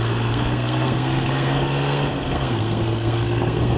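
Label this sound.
vehicle engine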